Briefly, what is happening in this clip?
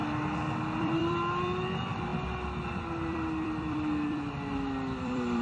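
Motorcycle engine running.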